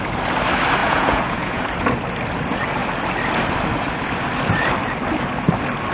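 Wind buffeting the microphone over choppy open water, with water washing and splashing, and a couple of brief knocks.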